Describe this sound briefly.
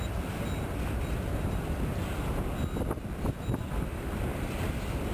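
A freight train's covered hopper cars rolling past close by: a steady rumble of steel wheels on rail.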